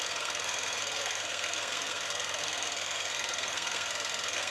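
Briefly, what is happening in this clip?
Milling machine fly cutting the face of a steel block: the spinning single-point cutter and the spindle motor running steadily under cut.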